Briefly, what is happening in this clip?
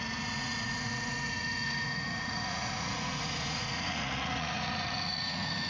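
Align T-Rex 600 radio-controlled helicopter flying some way off.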